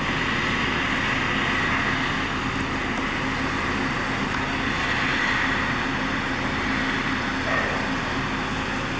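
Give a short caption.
Natural-gas drilling rig's machinery running, a steady drone with a low hum and a higher whine that hold without change.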